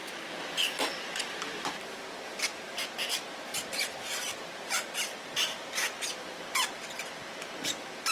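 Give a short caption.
A blade cutting through rubber sole sheet, trimming the excess new sole off around the edge of a sandal.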